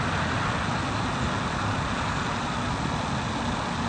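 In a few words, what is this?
road traffic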